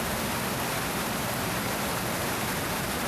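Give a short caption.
Steady rushing of river white water, an even hiss-like noise that does not change.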